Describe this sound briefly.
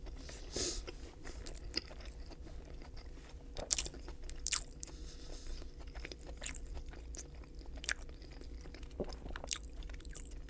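Close-miked mouth sounds of a sushi roll with a crispy coating being bitten and chewed.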